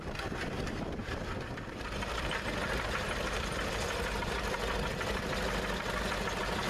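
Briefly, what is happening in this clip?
Road roller's engine running steadily.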